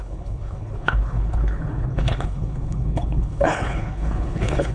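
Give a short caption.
Plastic and metal copier parts being handled: scattered clicks, knocks and rattles.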